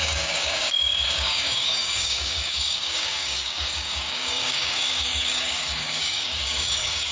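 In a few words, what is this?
angle grinder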